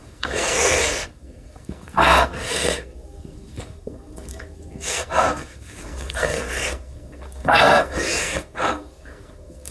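A man breathing hard in loud, sharp gasps and blows, five or six bursts of about a second each, with sniffing between them: his reaction to the burn of very hot green chillies.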